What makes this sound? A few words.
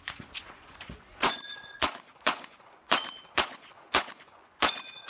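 gunfire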